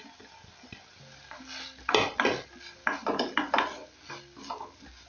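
Wooden spatula stirring pork pieces in a non-stick frying pan, an irregular run of scrapes and light knocks against the pan starting about one and a half seconds in.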